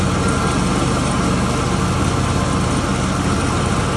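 Zero-turn riding mower's engine running steadily with a constant drone while the mower cuts through tall grass.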